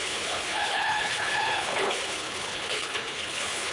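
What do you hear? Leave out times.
Hot cooking oil sizzling steadily around half-fried green chilies in a wok while they are scooped out with a wire strainer, with a few sharp metal clinks of the strainer against the wok.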